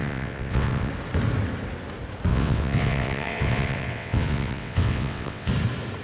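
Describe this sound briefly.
A basketball being dribbled on a hardwood court in a large gym.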